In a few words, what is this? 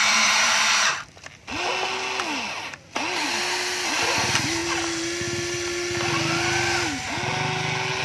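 RC excavator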